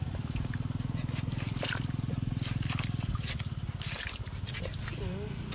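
A small engine running steadily with a fast, even pulse, under scattered clicks and splashes of hands working in wet mud and water.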